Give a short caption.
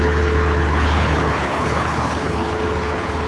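Urban road traffic: a steady low hum with cars passing on the road.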